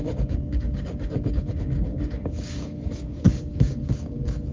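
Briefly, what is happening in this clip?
Hand coloring on paper: a soft, rubbing scratch of repeated strokes.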